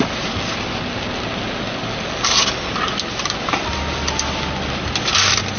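Steady low hum and hiss inside a car's cabin, with brief rustles of a paper food bag about two and a half seconds in and again near the end.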